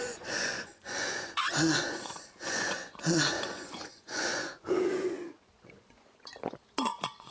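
A man breathing hard and grunting with exertion, a loud, voiced breath about once a second, from pedalling a bicycle towing a caravan up a steep climb. The breaths stop near the end, followed by a few sharp clicks.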